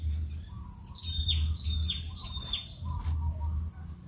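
A bird calling in runs of short high notes, each sliding quickly down in pitch, two or three a second, over a low intermittent rumble; a single sharp click near the end.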